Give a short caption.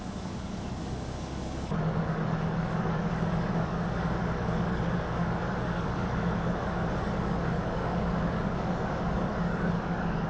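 Steady engine hum and road noise of a semi truck heard from inside the cab.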